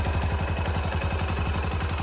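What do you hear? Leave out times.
Stock Yamaha SR400 air-cooled single-cylinder four-stroke engine idling steadily through its standard exhaust, with an even, low thumping beat.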